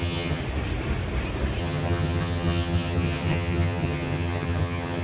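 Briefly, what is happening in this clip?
Freight train cars rolling past with a steady low rumble of steel wheels on rail, clicking over rail joints and intermittent high-pitched wheel squeal.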